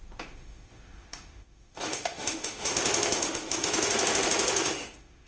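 Usha Stitch Queen electric sewing machine sewing a straight stitch: it starts about two seconds in, runs in a fast, even mechanical clatter for about three seconds, then stops. A few light clicks come before it.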